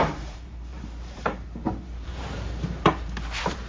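About five short knocks and bumps, the first the loudest, over a steady low hum; the sound cuts off suddenly just before the end.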